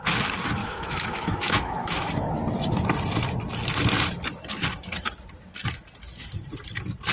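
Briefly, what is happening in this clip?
Plastic bags and plastic wrap crinkling and cardboard rustling as discarded vegetables are rummaged through by hand, with scattered knocks as a plastic crate and produce are moved.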